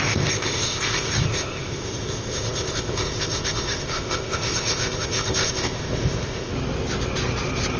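Foam sponge dauber dabbing and rubbing ink onto cardstock: soft, repeated scratchy strokes, after a light click or two at the start.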